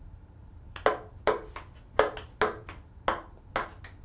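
Ping-pong ball hit back and forth in a quick rally, with a portable SSD used as the bat. It makes a string of sharp, ringing pings starting about a second in.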